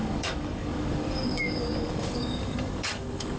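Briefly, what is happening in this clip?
Sharp metallic clacks from hinged cast-iron bungeoppang molds being handled, three of them.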